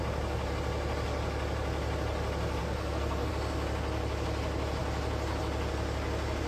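Bell 429 helicopter's twin turboshaft engines and rotor running steadily on the ground before lift-off: an even, unbroken low drone with several held tones above it.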